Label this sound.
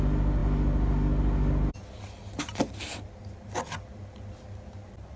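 hum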